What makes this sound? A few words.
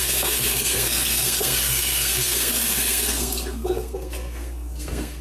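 water tap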